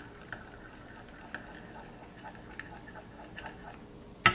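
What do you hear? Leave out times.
A metal spoon stirring a thick honey mustard dressing in a glass bowl: wet stirring with the spoon scraping along the glass, and scattered clinks.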